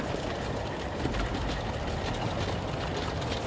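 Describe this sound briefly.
A passenger-hauling live-steam model train running on 5-inch gauge track. The running noise is steady, with a scatter of small wheel clicks and rattles.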